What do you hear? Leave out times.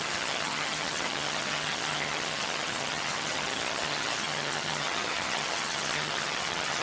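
Steady rain falling: an even, unbroken hiss with a few faint drop ticks.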